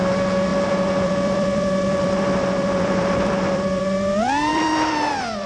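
FPV quadcopter's brushless motors whining at a steady cruise, heard through the drone's onboard camera. About four seconds in, a throttle punch raises the pitch for about a second before it drops back.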